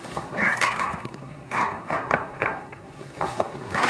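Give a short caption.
Painted sheet-metal trim being bent up by hand with a hand tool: light scraping, creaking and flexing of the metal in several short, irregular bursts.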